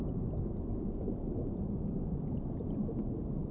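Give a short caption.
Underwater ambience: a steady, muffled low rumble of moving water, with faint scattered ticks.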